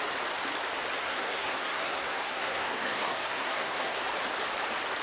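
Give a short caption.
Fast, shallow stream water rushing over a rocky riffle: a steady, even rush of running water.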